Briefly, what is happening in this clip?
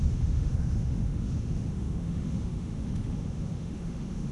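A steady low rumble on a kayak-mounted action camera as an angler casts and reels from the boat, with faint trickling water.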